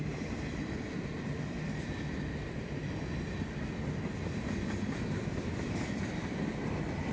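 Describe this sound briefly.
Freight train's boxcars and covered hoppers rolling past: a steady rumble with wheels clacking over rail joints, and a faint high whine at times.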